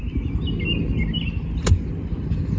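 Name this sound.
golf club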